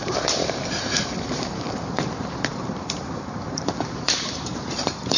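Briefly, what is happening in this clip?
Wood campfire crackling.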